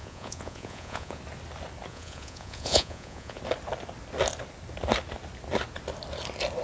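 Close-miked eating sounds of a person chewing a mouthful of rice, fried fish and sambal: soft chewing with scattered crisp crunches, the loudest about two and a half seconds in, and a brief breathy hiss near the end.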